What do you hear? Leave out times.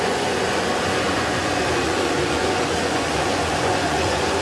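Bobcat 773 skid-steer loader's diesel engine running steadily with a whining hydraulic note as it lifts and tips a load of tree branches into a dump truck bin.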